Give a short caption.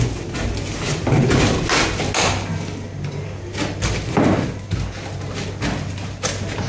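Irregular thuds and slaps of a child jumping and landing on a concrete floor, with scuffing footsteps between them.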